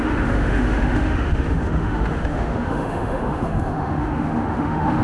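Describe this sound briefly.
Street traffic heard from a moving bicycle.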